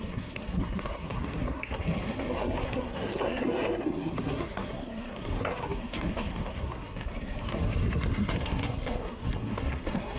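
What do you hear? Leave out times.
Trek Remedy mountain bike descending a dirt trail.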